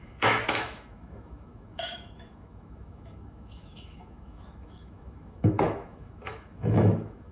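Short knocks and glass clinks from handling a corked rum bottle and a tulip tasting glass: the stopper cork set down on the table, rum poured into the glass, and the bottle handled and recorked. There is a knock about half a second in and a cluster of knocks and clinks near the end.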